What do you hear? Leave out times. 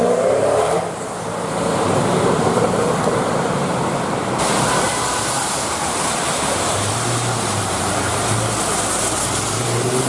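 Koenigsegg Agera twin-turbo V8 engines.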